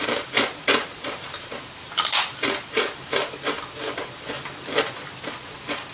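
Potato crisps being bitten and chewed: a sharp crunch right at the start, another loud crunch about two seconds in, and a run of smaller, irregular crunches in between and after.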